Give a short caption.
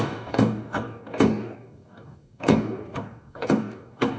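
Go-kart pedal linkage being worked: steel pushrods, rod ends and coil return springs rubbing and clattering.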